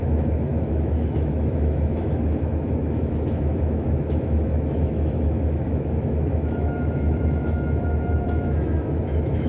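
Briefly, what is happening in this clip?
Passenger train coaches rolling slowly through a station, a steady low rumble of wheels on rail.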